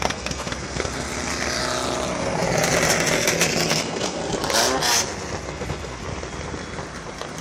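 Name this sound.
race car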